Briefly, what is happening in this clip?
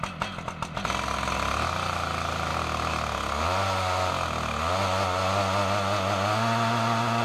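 Stihl MS 880 two-stroke chainsaw on a chainsaw mill idling with an uneven pulsing beat.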